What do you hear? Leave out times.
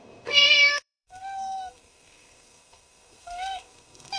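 Domestic cats meowing.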